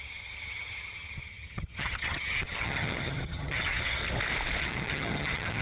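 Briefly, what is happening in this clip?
Waterfall water rushing and splashing hard over the camera as it goes over the falls, loud and turbulent with crackling spatters.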